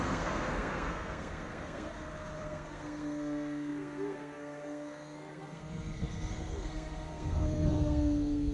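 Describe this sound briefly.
E-flite Carbon-Z Cub SS radio-control plane's electric motor and propeller droning in flight, the pitch wavering as the plane turns and passes.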